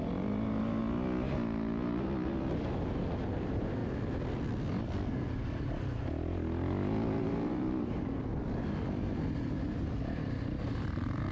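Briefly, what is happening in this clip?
Motocross dirt bike engine heard from on board while riding the track, its pitch climbing and dropping over and over as the throttle is opened and shut through the corners and jumps, with wind rushing over the microphone.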